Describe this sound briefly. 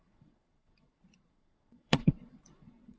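A few short, sharp clicks of a computer mouse.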